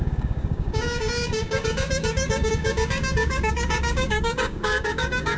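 Royal Enfield Hunter 350's single-cylinder engine idling after pulling over, with a fast tune of quick stepped high notes starting about half a second in and running on, and one sharp click about four and a half seconds in.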